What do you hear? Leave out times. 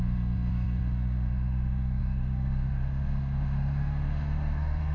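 A vehicle engine running continuously, its pitch rising and falling as the vehicle speeds up and slows. Several brief, louder rushes of noise come over it.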